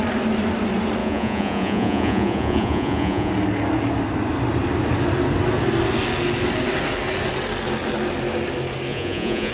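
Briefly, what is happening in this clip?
A pack of spec late model race cars running at racing speed, their V8 engines merging into one steady drone.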